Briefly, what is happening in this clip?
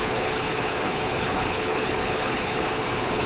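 Steady mechanical hum and hiss, an even background noise with a low hum and a faint steady whine under it.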